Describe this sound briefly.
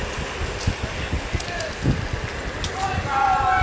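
Riding an electric skateboard fast along a paved path: steady rumble of the wheels on the pavement with wind buffeting the microphone.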